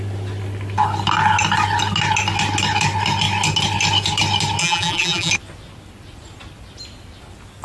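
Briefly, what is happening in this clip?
Coffee poured into a ceramic mug.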